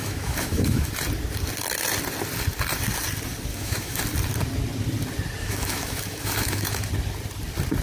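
Thin plastic wrapping rustling and crinkling in irregular bursts as it is grabbed and pulled, loudest about one and a half seconds in and near the end, over a low wind rumble on the microphone.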